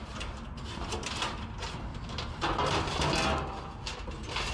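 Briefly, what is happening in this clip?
Metal condenser fan grille, with the fan motor and blade bolted beneath it, being handled against the outdoor unit's cabinet: scattered clanks and rattles of the wire grille and sheet metal.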